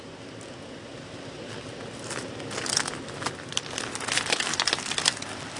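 Toyota 4x4 crawling slowly over a dirt trail, its engine a low steady rumble growing louder as it approaches. From about two seconds in, the tyres crunch and crackle over dirt, small stones and dry sticks.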